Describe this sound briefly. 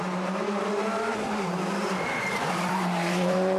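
Rally car engine revving hard as the car accelerates out of a tight bend, pitch climbing through the gears.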